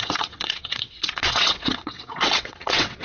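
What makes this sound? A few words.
foil wrapper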